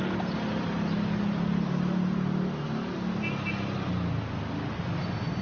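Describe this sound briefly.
Road traffic: cars and other motor vehicles driving past close by, over a steady road noise.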